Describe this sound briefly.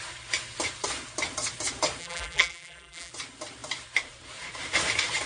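Pork with soy sauce, hoisin and green onion sizzling in a hot pan while it is stirred.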